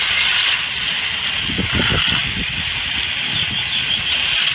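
Battery-powered Thomas & Friends toy trains running on plastic track: a steady whir from their small motors with the clatter of wheels on the track, louder for a moment about two seconds in.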